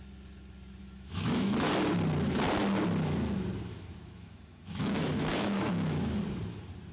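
Factory Five Cobra roadster's fuel-injected 5.0-litre Ford V8, breathing through headers and ceramic-coated side pipes, idling and then revved hard twice. The first rev starts about a second in and the second about five seconds in, each held for about two seconds before falling back to idle.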